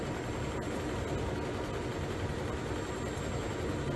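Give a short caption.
Richpeace CNC heating-wire sewing machine running steadily as its head stitches a heating wire onto fabric: a continuous hum of several held tones over a dense mechanical noise.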